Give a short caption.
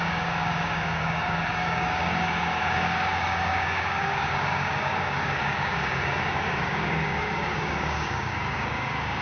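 Massey Ferguson 385 tractor's four-cylinder diesel engine running steadily as it pulls a heavily loaded trolley.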